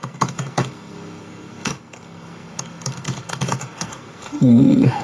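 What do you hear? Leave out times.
Computer keyboard being typed on: scattered, irregular key clicks as code is entered.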